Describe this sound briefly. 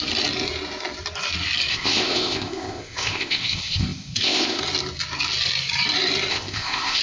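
Metal spoon stirring sugar and water in a pot to make sugar syrup: the liquid swishes, and the spoon scrapes and clinks against the pot in irregular strokes.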